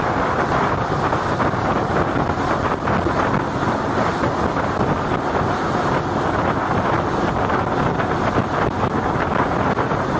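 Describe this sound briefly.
Passenger boat under way: its engine drones steadily beneath constant wind buffeting the microphone, with water rushing past.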